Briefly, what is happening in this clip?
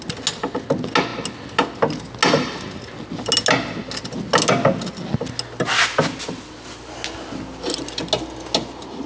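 Hand ratchet clicking in short, irregular runs, with sharp metallic clinks of tools on steel, as the rear wheel hub bolts are backed out of the knuckle.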